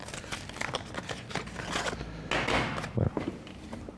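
Hands handling a small tin of sardines in its cardboard sleeve: soft rustling and scraping of card and metal, with a sharp clack about two and a half seconds in and a smaller knock shortly after.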